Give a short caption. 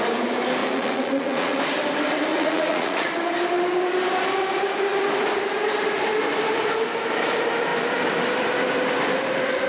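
A Moscow metro 81-717/714.5 'Nomernoy' train pulling away from a station.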